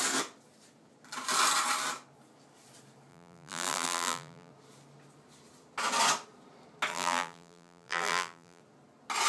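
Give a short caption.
Trowel scraping thinset mortar, scooping it from the bucket and spreading it across the back of a tile, in about fifteen short, irregularly spaced scraping strokes.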